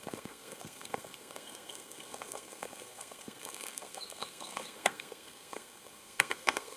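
Small plastic Littlest Pet Shop figures tapping and clicking on a tabletop as a hand hops them along. The taps come irregularly, with a few louder ones in the second half.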